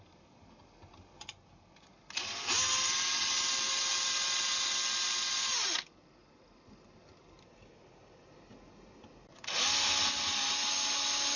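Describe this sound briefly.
Cordless drill drilling out the rivets of a die-cast model car's baseplate: three separate runs of a steady motor whine, the last one the longest, each spinning up and winding down. Small clicks and knocks from handling the part come between the runs.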